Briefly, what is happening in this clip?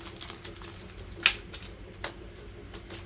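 Plastic chocolate-bar wrappers crinkling and rustling in the hands, with dense small clicks and a few sharper taps as packets are picked up and set down on a hard tabletop. A steady low hum runs underneath.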